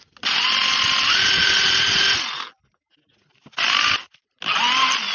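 Handheld electric drill run in three short bursts, spinning a small wooden drum in its chuck. Its whine steps up in pitch partway through the first, longest burst, and the last burst begins to wind down near the end as the drill coasts.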